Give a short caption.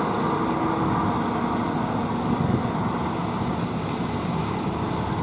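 Case IH Axial-Flow combine harvester cutting wheat: a steady drone of engine and threshing machinery with several held whining tones, growing louder as it passes close by.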